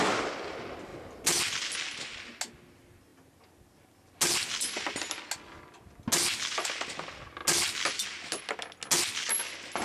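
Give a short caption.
Rifle fired over and over at downrange targets.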